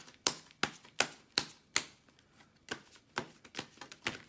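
A deck of tarot cards being shuffled by hand: a run of about ten sharp card slaps, roughly two or three a second, with a short break about halfway through.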